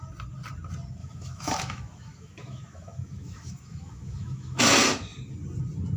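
Gas stove burner running under a kadai of heating oil, a low steady rumble. A short burst of noise comes about one and a half seconds in, and a louder, brief burst about five seconds in.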